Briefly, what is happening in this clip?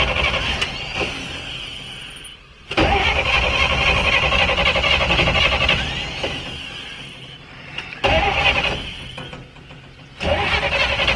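The starter of a 1942 Chevrolet truck cranking its engine in four separate bursts with short pauses between them, the engine not yet catching. Each burst starts suddenly with a fast, even chatter.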